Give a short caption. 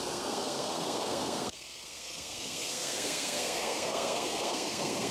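Pressure-washer lance spraying a mini excavator: a steady hiss of water spray and spatter.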